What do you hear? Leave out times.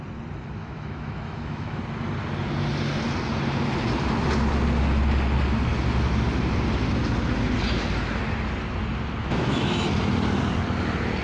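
Heavy trucks driving past on a highway, the engine and tyre noise swelling and fading as each one passes.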